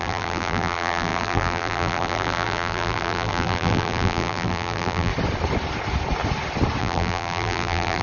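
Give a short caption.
Volkswagen Passat GTS engine idling steadily, with wind and handling noise on a handheld phone microphone and a few short knocks.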